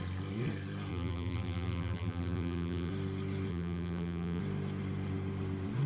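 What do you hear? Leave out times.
V12 Ferrari engine with an aftermarket exhaust revving in short blips.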